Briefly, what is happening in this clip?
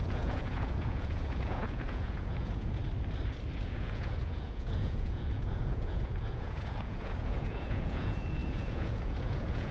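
Enduro motorcycle engine running hard and changing with the throttle, mixed with heavy wind noise on a helmet-mounted camera, and an occasional sharp knock from the bike over rocks.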